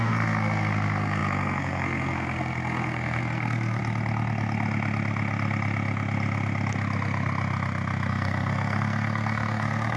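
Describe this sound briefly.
Mahindra Arjun tractor's diesel engine labouring under the load of two trailers of sugarcane.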